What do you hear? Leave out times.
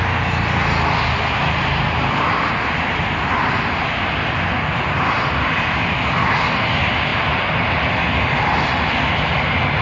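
Boeing 737-500 jet airliner on short final passing low overhead.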